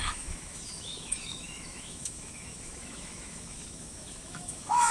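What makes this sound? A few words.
rooster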